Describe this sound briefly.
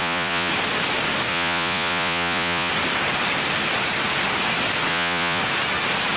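Hailstorm: hailstones and rain pelting down on pavement, grass and cars in a loud, steady, unbroken hiss.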